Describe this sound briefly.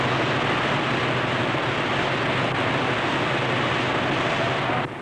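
Newspaper rotary presses running at full speed: a loud, dense, steady mechanical din with a low hum underneath.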